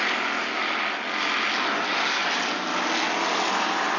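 A pack of dirt-track hobby stock race cars at racing speed, their engines merging into one loud, steady drone.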